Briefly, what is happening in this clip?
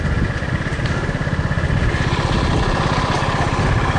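An engine running steadily at idle, with scattered clicks and scraping over it.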